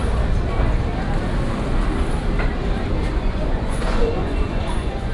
臺中公有東光市場, Beitun Dist., Taichung City - walking through the market
Walking through the market, Buddhist monk
22 March 2017, ~10:00